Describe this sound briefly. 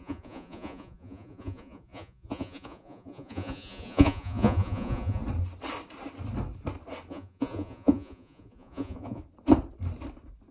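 Fabric and a non-woven embroidery stabilizer being handled and fitted into a plastic embroidery hoop: irregular rustling and scraping, with a few sharp knocks of the hoop frame.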